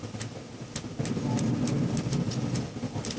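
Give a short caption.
Pen writing on a paper sheet: faint, irregular ticks of the pen tip on the paper as the letters are written.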